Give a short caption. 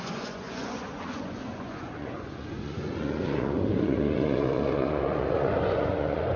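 British Aerospace Hawk T1A jet trainer passing low under the power of its single Rolls-Royce Turbomeca Adour turbofan. The jet noise swells as it approaches, with a sweeping whoosh that dips and rises in pitch.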